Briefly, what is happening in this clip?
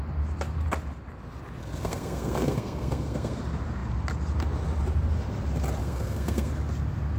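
Skateboard wheels rolling on concrete with a low rumble, broken by repeated sharp clacks of the board popping, hitting the concrete and landing during kickflip attempts on a concrete bank.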